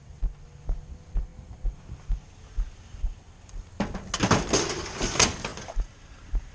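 Footsteps jarring a body-worn camera, giving dull low thumps about two a second. About halfway through there are a couple of seconds of clattering and rustling.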